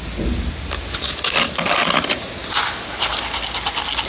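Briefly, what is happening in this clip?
Small plastic cosmetic containers handled over a glass bowl of slime.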